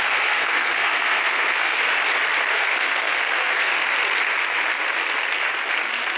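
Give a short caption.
Concert audience applauding steadily.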